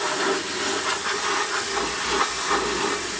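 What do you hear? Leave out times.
Pressure washer water jet hissing steadily as it sprays and rinses wash foam off a bare car body's floor pan.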